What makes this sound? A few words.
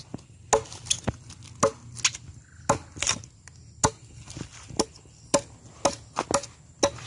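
axe chopping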